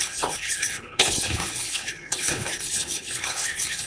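Small wire whisk stirring thick, freshly cooked pastry cream in a glass bowl, its wires scraping and clicking against the glass in quick repeated strokes as lumps of butter are mixed in.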